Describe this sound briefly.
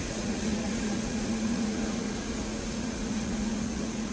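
A WAP-7 electric locomotive and its passenger coaches running past at close range: a steady noise with a steady low hum.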